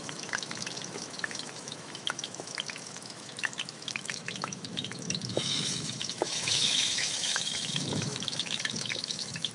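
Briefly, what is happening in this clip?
Eggplant slices shallow-frying in hot oil in a pan, sizzling and crackling steadily.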